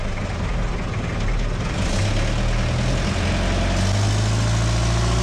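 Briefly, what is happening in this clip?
Outrigger boat's engine idling with an uneven low chug.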